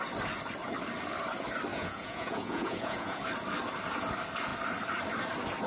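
Hypertherm plasma torch on a CNC plasma table cutting metal plate: a steady hiss of the plasma arc and air jet.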